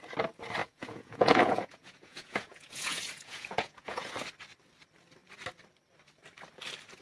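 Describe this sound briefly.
Hands swishing and splashing water in a plastic basin while washing vegetables, with plastic bowls and a plastic basket being handled.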